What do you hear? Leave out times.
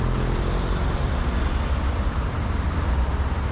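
Steady city road traffic: car and vehicle engines running past with tyre noise.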